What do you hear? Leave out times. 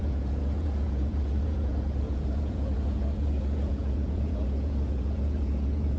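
Tour boat's engine running steadily at cruise, a constant low hum under an even hiss.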